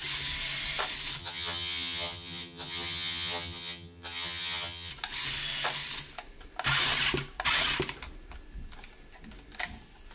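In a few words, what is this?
RC car motor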